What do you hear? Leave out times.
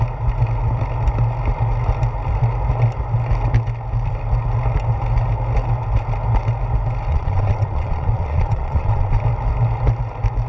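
Steady low rumble of wind and road vibration picked up by a handlebar-mounted GoPro as a bicycle rolls along a concrete sidewalk, with many small scattered clicks and rattles throughout.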